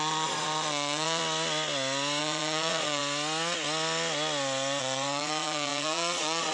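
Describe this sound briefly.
Two-stroke chainsaw revving up and running at high speed while ripping lengthwise along a sengon (albizia) log to cut planks.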